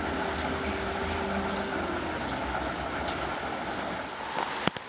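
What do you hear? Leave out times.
Heavy rain falling steadily on a waterlogged path.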